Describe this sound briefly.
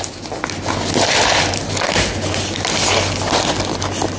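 Plastic and paper packaging of an instant ramyeon bowl crinkling and rustling in irregular spurts as the lid is peeled back and the seasoning sachets are handled.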